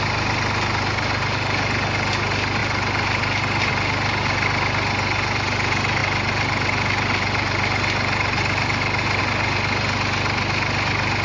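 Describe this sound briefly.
IMT farm tractor's diesel engine running at a steady speed as the tractor drives along, heard from the driver's seat.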